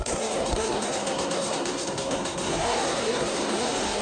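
Two-stroke string trimmer engine with a homemade straight pipe, running loud and steady at high revs with a fast, rattling firing note.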